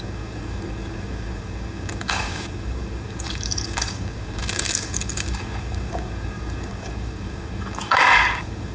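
Hands squeezing clear gel beads out of a cut-open foam squishy toy onto slime, with soft wet squishing and rustling. There is a sharp tap about two seconds in and a louder sharp click near the end.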